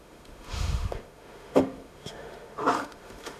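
Small shifter parts being handled and set down on a steel workbench: a few brief rustles and knocks, the sharpest a single click a little under one and a half seconds in.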